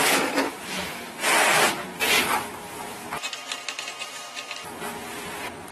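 Wooden boards sliding and rubbing over a workbench in three short scraping bursts, then, from about three seconds in, faint ticks and scratches of a pencil marking along a steel ruler.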